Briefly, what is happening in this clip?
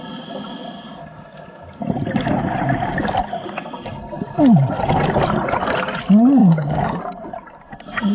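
Scuba diver breathing through a regulator underwater.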